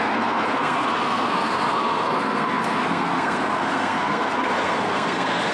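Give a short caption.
City street traffic.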